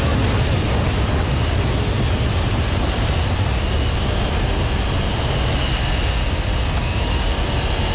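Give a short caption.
Loud, steady wind noise on the microphone over the low rumble of a Kawasaki Ninja 400's parallel-twin engine and its tyres, riding along a highway at about 65 km/h.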